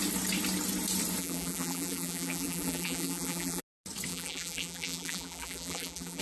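Water from a kitchen faucet running steadily into a stainless steel sink as hands are washed under the stream, with a brief gap in the sound about three and a half seconds in.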